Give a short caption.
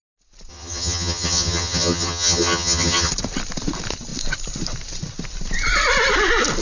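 A horse whinnying several times in quavering calls.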